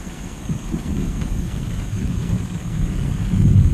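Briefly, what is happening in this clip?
Thunder rolling.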